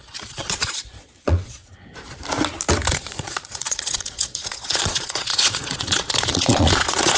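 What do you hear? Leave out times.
Trading cards handled with scattered light clicks.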